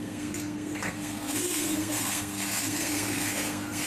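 A steady low electrical hum, with light clicks and short rustles from pastry dough and foil tart cups being handled at a hand-operated egg tart shell press.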